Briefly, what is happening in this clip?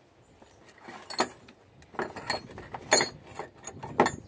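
Hand tools knocking and clicking against engine parts during turbocharger installation work.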